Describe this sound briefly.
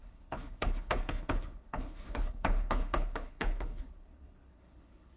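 Chalk writing on a blackboard: runs of quick taps and scrapes as characters are written, broken by short pauses between runs.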